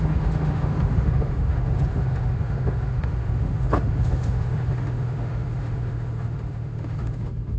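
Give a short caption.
Off-road vehicle driving slowly on a desert dirt track: a steady engine and tyre rumble with wind noise.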